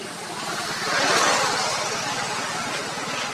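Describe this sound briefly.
Motor vehicle traffic going by.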